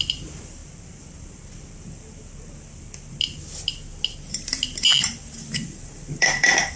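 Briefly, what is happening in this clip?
Metal Geiger-Müller counter tubes and alligator clips clinking and rattling as they are handled and swapped on a test rig, in several short clusters of sharp clinks.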